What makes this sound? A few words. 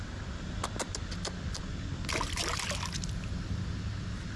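water splash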